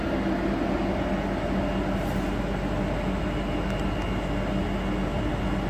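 Steady hum of a standing sleeper train carriage's air conditioning and onboard equipment running, with a couple of low held tones.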